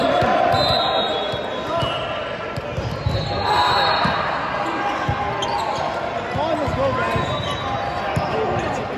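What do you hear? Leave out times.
Indoor volleyball play in a large echoing gym: players and spectators calling out and chattering, the ball being struck, and short high squeaks of sneakers on the court floor recurring throughout.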